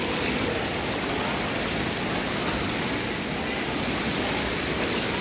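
Indoor swimming pool ambience: a steady rushing hiss of moving water as a swimmer glides on her back. It fades out near the end.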